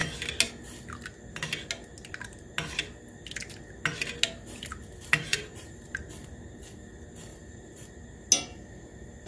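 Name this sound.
spoon and pan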